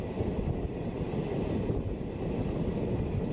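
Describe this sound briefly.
Steady loud running noise of an ICF-rake passenger train at speed, heard at the open coach door: wheels rumbling and rattling on the rails along with rushing air.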